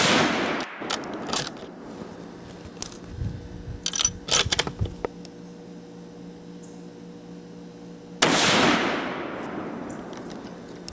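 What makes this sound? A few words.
rifle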